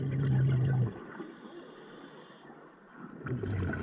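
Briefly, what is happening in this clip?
Scuba diver breathing through a regulator as heard by an underwater camera.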